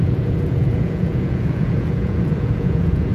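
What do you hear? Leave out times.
Car wash blower dryers blowing air over the car, heard from inside the car.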